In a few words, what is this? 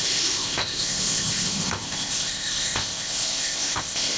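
hammer on anvil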